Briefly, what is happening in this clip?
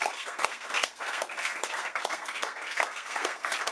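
Audience applauding: many hands clapping in a dense stream, with one person's claps sharp and close.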